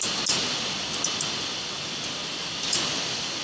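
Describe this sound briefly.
Computer keyboard keys being typed: about a dozen faint, sharp clicks in small irregular groups over near-silent room tone.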